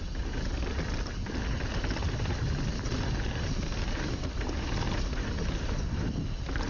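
Mountain bike rolling fast down a gravel and dirt trail: steady wind rush over the camera microphone, with tyres crunching on gravel and the bike rattling over bumps.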